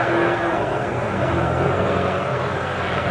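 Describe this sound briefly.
Diesel engine of a Super Farm class pulling tractor running hard under full load as it drags the weight sled down the track.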